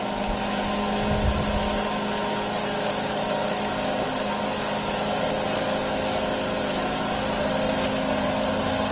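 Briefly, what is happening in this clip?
Small 12-volt water pump running steadily off a battery charger at its 2-amp setting, with the hiss of water spraying from a cone nozzle inside a steel scrubber drum.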